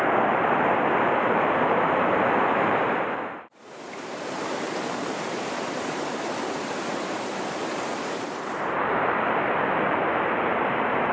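Mountain stream rushing over rocks in riffles, a steady loud rush of water. About three seconds in it cuts out for a moment and comes back quieter and hissier, then returns to the fuller rush about halfway through.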